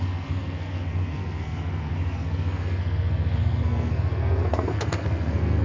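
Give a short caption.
Road traffic: cars and trucks running along a multi-lane expressway, a steady rush of tyres and engines with a low hum underneath.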